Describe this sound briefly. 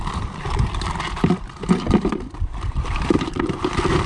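Bay scallop shells clattering and knocking against each other and a plastic bucket as a mesh dive bag full of them is shaken out, over a steady low rumble.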